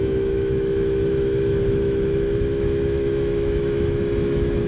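Taotao Zummer scooter's 50cc four-stroke engine running at a steady cruising speed, a constant hum that holds one pitch, over a low rumble of wind and road noise.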